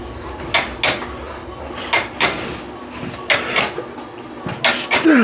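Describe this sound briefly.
A set of reps on a leg extension machine.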